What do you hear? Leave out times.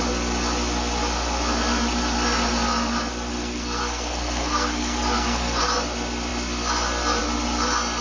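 Bench grinder running with a diamond dresser being moved across the face of the spinning grinding wheel: a steady motor hum under a gritty scraping that swells and fades as the diamond cuts, truing the wheel face flat and parallel.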